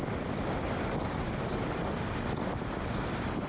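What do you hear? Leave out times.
Bajaj Dominar 400's single-cylinder engine running at road speed, with loud wind buffeting on the microphone over the engine's steady drone.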